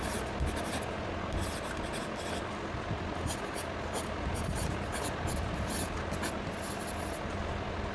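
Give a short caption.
Pen scratching on paper in many short, irregular strokes, the sound of drawing with ink.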